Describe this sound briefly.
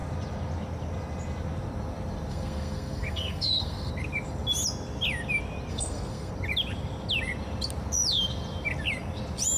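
Gray catbird singing.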